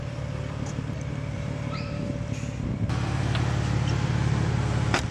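BMW M4's twin-turbo straight-six idling through a Fi Exhaust valved cat-back system, a steady low exhaust note that gets louder about three seconds in. A sharp click near the end.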